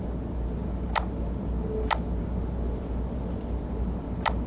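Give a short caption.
Three sharp computer mouse clicks.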